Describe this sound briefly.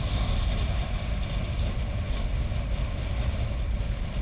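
Steady wind rumbling on the microphone of a camera on a moving bicycle, over a constant haze of road and vehicle noise.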